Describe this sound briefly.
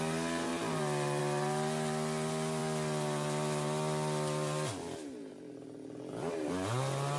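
Maestro 22-inch two-stroke chainsaw running at high revs under load, cutting sonokeling (Indian rosewood) limbs.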